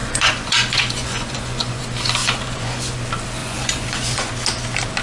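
Scattered light clicks and taps of a pin vise and small metal drill bits being handled and set down, with a plastic drill-bit case; a sharper click near the end. A steady low hum underneath.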